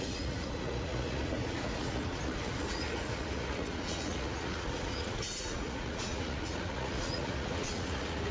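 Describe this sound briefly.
Double-stack intermodal container train rolling past at close range: a steady rumble of steel wheels on the rails, with scattered clanks and rattles from the well cars.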